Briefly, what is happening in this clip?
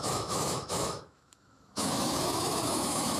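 Propane torch fed from a 20-pound tank.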